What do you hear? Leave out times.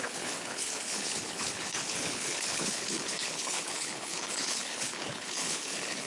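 Several horses walking, their hooves falling in irregular clicks and knocks on dirt and rock.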